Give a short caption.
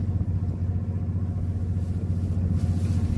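Fishing boat's machinery running with a steady low drone.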